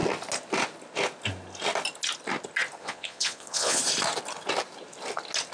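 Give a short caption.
Crispy Kyochon Real Fried chicken crust crunching as it is bitten and chewed, close to the microphone: a long run of sharp crunches with short pauses.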